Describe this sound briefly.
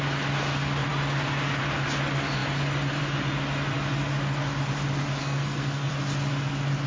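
Electric tram heard from the front of the car as it moves slowly along its track: a steady low electrical hum over an even running noise, with a few faint ticks.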